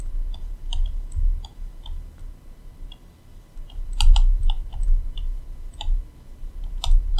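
Irregular light clicks and taps of a stylus on a tablet's writing surface as words are handwritten, some coming in quick little clusters.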